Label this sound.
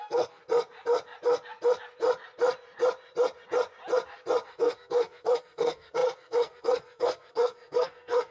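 dog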